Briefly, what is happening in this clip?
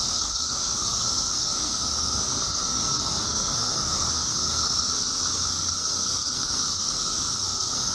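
Chorus of Brood X 17-year periodical cicadas singing in the trees.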